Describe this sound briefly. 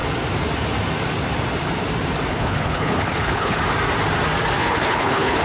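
Inside the cabin of a 2006 New Flyer electric trolleybus in service: steady road and rolling noise, with faint motor whine that rises and falls in pitch.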